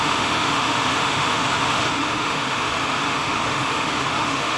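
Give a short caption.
A LEGO electric motor running steadily, driving a LEGO model four-cylinder engine's plastic pistons, crankshaft and rubber timing belt, with a fast, even mechanical rattle.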